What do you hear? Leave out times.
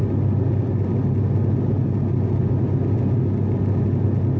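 Cabin drone of an ATR 42-500 turboprop in cruise: its engines and six-blade propellers, heard inside the cabin as a steady, loud low hum with an even rush above it.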